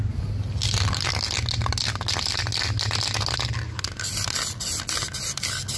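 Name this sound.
spray can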